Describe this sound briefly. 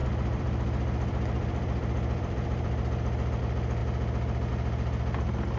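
Samsung front-loading washing machine spinning a load of wet clothes: a loud, steady hum of motor and drum with a continuous fast rattle of the vibrating cabinet.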